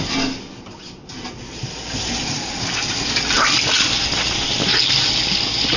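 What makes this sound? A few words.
water tap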